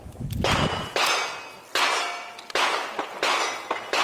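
A string of sharp metallic clangs, about one every 0.7 s, each ringing on briefly: bullets striking steel plate targets.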